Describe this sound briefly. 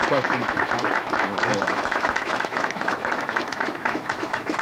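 A crowd applauding, many hands clapping densely and steadily.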